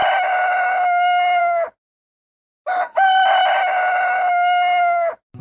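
A rooster crowing twice, each crow a short opening note and then a long held note that drops a little as it ends, with a pause of about a second between the two.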